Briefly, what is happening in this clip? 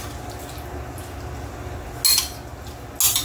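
Metal spoon clinking against a glass bowl and a foil baking pan as ground beef is spooned out and spread: about a dozen short, sharp clinks at irregular intervals, some with a brief ring.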